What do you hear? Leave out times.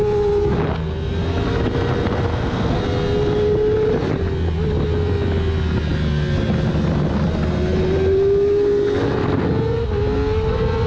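Yamaha R1S's crossplane inline-four engine at high revs on track, its pitch rising and falling again and again with throttle and gear changes, under loud wind rush on the microphone.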